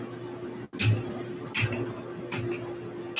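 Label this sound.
rolling pin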